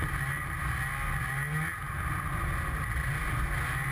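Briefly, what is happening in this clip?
Snowmobile engine running under way across snow, its revs rising and easing off again and again.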